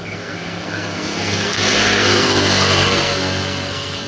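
A road vehicle passing by, its noise swelling to a peak about two and a half seconds in and then fading, over a steady low engine hum.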